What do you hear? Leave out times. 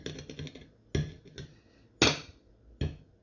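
Rim of a glass goblet knocking and scraping on a ceramic plate as it is turned in chili powder: an irregular string of clinks and taps, a few of them sharper and louder.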